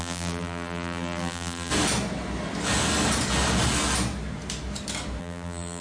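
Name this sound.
overlock machine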